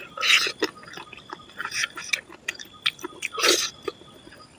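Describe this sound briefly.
A man chewing and smacking his lips while eating chicken curry and rice: irregular short smacks and clicks.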